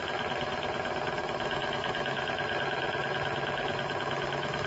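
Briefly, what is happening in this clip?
Böhm HB7 In Line Runner model Stirling engine running.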